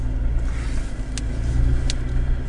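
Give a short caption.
A vehicle driving on a gravel dirt road: a steady low engine and tyre rumble, with a few brief sharp clicks from bumps in the road.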